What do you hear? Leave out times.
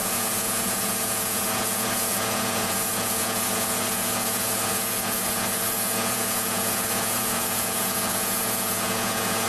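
Harbor Freight mini touch-up spray gun hissing steadily as it sprays paint onto a steel wheel, over a steady mechanical hum.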